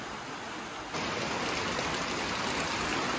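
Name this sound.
rain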